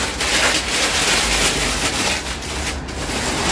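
Irregular rustling and shuffling of paper sheets being handled.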